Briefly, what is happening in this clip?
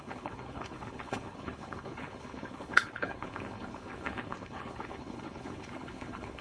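Spaghetti, chopped vegetables and water bubbling as they come to a boil in a non-stick frying pan, while a wooden spatula stirs in a spoonful of tomato paste.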